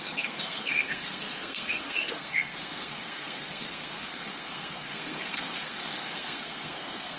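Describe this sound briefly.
Riverbank ambience.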